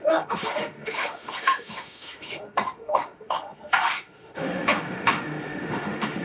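A metal ladle scraping and clinking against a metal kadai (wok) as curry is scooped out and poured onto a plate, in many short sharp strokes. A steady low hum joins in about two-thirds of the way through.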